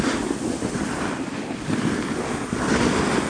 Snowboard Slide Loop Mono 02
Snowboard - Loop.
Other Snowboard loops:
Gear: Tascam DR-05.
field-recording, glide, gliding, ice, loop, slide, sliding, snow, snowboard, winter, winter-sport